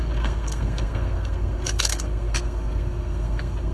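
Steady low hum inside a car cabin, with a few short clicks and rustles from a large plastic drink cup being handled.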